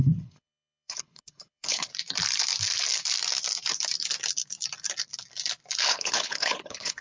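Foil trading-card pack wrappers crinkling and tearing open, with cards sliding out and clicking against each other in quick, irregular handling noises. There is a soft thump just after it starts and a brief hush about half a second in.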